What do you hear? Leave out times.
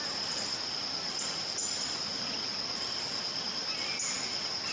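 Steady high-pitched drone of an insect chorus, such as crickets.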